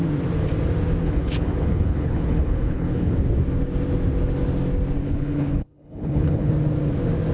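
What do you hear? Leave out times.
Engines of lifted Toyota 4Runners running at low speed, their pitch rising and falling as they are revved. The sound comes in several short takes that cut off abruptly.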